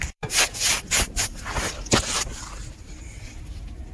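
Soft knocks, clicks and scraping from a metal briquette mould being handled and a wet sawdust-and-coffee-grounds block being turned out, heard in the first two and a half seconds or so.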